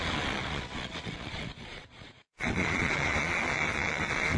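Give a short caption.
Wind buffeting the microphone and rushing, breaking water from a 100-foot racing trimaran tearing through rough seas.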